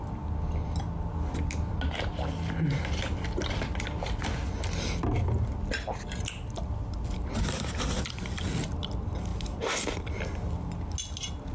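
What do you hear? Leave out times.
A person eating: a metal spoon clicking and scraping in a food container, with chewing sounds. It starts with a few faint sounds and grows busy with clicks and scrapes.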